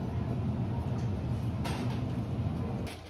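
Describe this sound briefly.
Shopping cart being pushed across a store floor.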